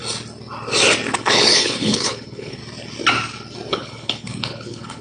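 Close-up mukbang eating sounds of a man chewing kikil (beef skin) and rice with his mouth closed: wet chewing and sharp lip smacks. About half a second in come loud, noisy breaths, then a quick run of smacking clicks in the second half.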